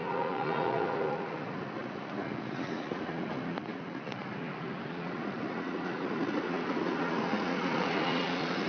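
Metra commuter train of bilevel coaches passing close by, a steady rush of wheels on rail with sharp clacks over rail joints. A train horn sounds a chord for about a second near the start, and fainter tones come again later.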